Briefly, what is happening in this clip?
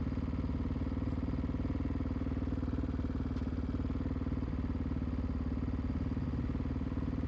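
Honda XR650R dirt bike's big single-cylinder four-stroke engine idling steadily while the bike stands still.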